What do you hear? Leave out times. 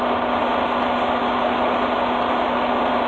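Steady, unchanging machine drone with a rushing hiss and a fixed hum at a diesel fuel island, typical of a truck idling and a fuel pump running while the tank fills.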